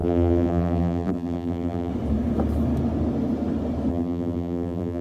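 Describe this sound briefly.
Car driving through city streets.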